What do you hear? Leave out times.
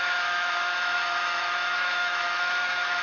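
The small battery-powered electric motor of a toy bubble truck running steadily as a high, even whine while it blows bubbles, freshly repaired and working properly.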